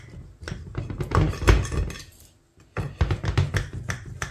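Knife cutting down through baked semolina-and-date maamoul madd, the blade tapping and knocking on the bottom of the glass baking dish: a run of short taps and thunks, loudest a little under two seconds in, a brief pause, then more.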